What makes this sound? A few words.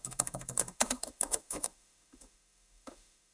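keyboard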